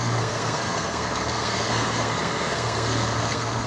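Boat engine running steadily, a low hum that dips briefly about halfway, under a hiss of wind and water.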